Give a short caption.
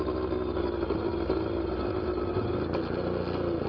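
ATV engine running under way, its pitch rising and falling as the throttle changes.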